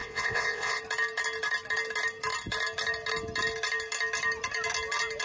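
A handheld cowbell shaken fast by a spectator, clanging at about five strikes a second with one steady ringing pitch, then stopping just after the end.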